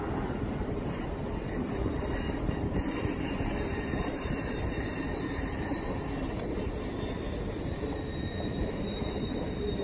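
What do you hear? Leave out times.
Streamliner passenger cars rolling past on a curve: a steady rumble of steel wheels on rail with high-pitched wheel squeal coming and going as the wheels grind through the curve.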